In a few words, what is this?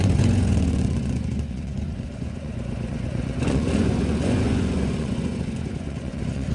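motorcycle exhaust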